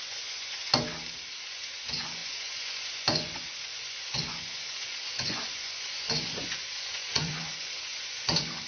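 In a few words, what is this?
stir-frying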